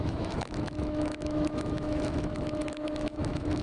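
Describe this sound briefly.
Indian Railways EMU suburban train running at speed: a loud, steady rush of wheel-on-rail and wind noise heard from the open doorway.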